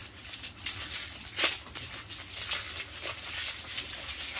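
Packing wrap crinkling as a small packed part is unwrapped by hand, in irregular crackles with a louder one a little under one and a half seconds in and another near the end.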